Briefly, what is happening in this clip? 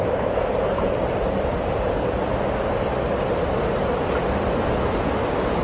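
Steady wind and sea noise on a shore: wind rushing over the microphone over a constant wash of surf, with no single event standing out.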